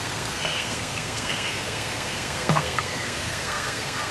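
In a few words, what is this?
bird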